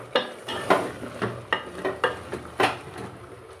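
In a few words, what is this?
pot stirring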